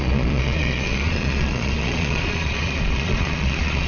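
Covered hopper cars of a freight train rolling past: a steady rumble of steel wheels on rail, with a steady high tone above it.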